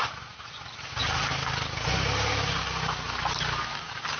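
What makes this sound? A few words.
car engine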